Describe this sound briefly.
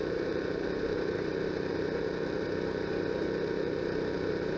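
A steady, unvarying engine hum.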